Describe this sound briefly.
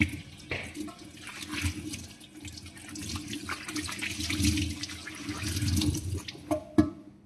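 Water running into a stainless steel sink, with a few clicks and knocks.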